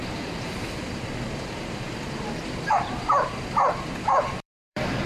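A dog barking four times in quick succession, about half a second apart, starting about three seconds in.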